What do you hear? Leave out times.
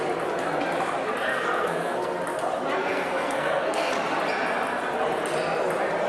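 Table tennis ball being struck by rackets and bouncing on the table during a doubles rally: a run of sharp, light clicks. Steady chatter from the hall's echoing background runs under it.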